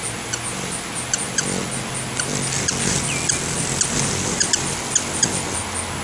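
Ruby-throated hummingbirds giving short, sharp, squeaky chip calls, about a dozen at irregular intervals, loudest in the middle, with one brief sliding squeak among them.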